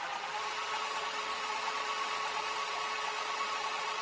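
White Westinghouse WVCP-8000 VHS player rewinding a tape at full speed: a steady whine of the reel drive over a whirring hiss. The rewind idler is turning the reels properly, with no sign of the stalling idler fault.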